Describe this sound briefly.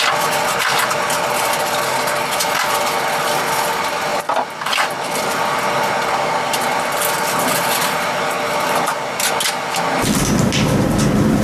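Plastic toys and packaging being handled and put into a cardboard box.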